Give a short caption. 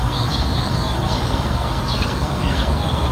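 Dawn chorus of small birds: scattered chirps and short runs of rapid, high repeated notes, faint, over a steady low background rumble.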